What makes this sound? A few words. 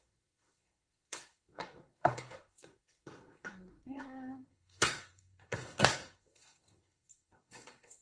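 staple gun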